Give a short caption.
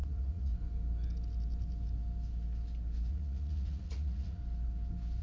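Steady low rumble of a moving train heard from inside the carriage as it runs over the tracks, with a faint constant whine above it.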